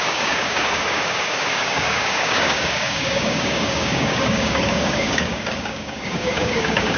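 Water rushing and churning in a log flume channel; about two and a half seconds in, the boat is taken up the lift-hill conveyor and a steady mechanical hum and low rumble from the lift join the water noise.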